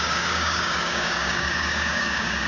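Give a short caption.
2009 Ford F-150's V8 engine idling steadily, heard up close under the open hood.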